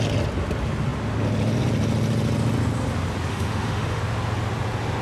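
Shelby Mustang Super Snake Speedster's V8 engine running alongside, a steady low note over road noise that grows louder about one and a half seconds in, then eases slightly.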